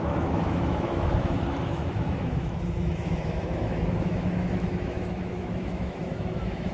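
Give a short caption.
An engine running steadily nearby, its low hum drifting slightly in pitch, with wind gusting on the microphone.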